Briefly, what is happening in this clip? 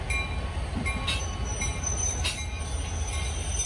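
Vintage diesel locomotives running, a heavy low rumble throughout.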